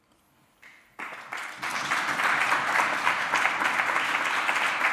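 Audience applauding after a brief hush, starting about a second in and continuing steadily.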